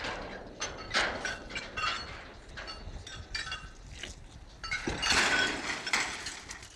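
Steel lattice transmission towers crashing down: a run of sharp metal clanks and crashes over a steady low rumble, cutting off abruptly near the end.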